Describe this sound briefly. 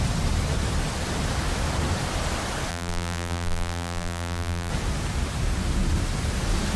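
Thunderstorm rain falling steadily: an even hiss with a continuous low rumble underneath and no distinct thunderclap.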